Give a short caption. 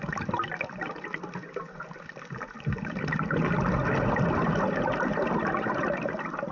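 Scuba diver breathing through a regulator underwater.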